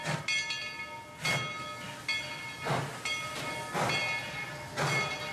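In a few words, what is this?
steam locomotive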